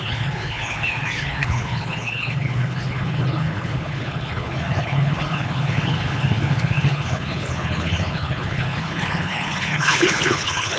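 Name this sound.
pouring water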